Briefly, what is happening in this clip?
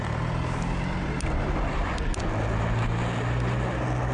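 Steady low engine hum over a noisy background.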